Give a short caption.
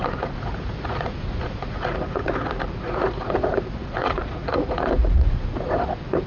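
Irregular crackling, scratching and tapping from inside the balloon payload, picked up by its onboard camera's microphone as the housing shifts and rubs.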